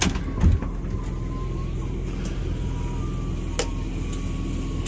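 Electric slide-out motor of a Class A Winnebago RV running as the bedroom slide extends: a steady low drone with a faint whine, with a loud thump about half a second in and a few light clicks.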